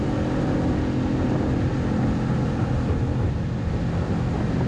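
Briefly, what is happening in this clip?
Motorboat engine running under way at steady revs.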